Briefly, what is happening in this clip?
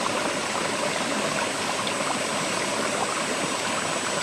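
Mountain river flowing, a steady rushing and babbling of water over stones.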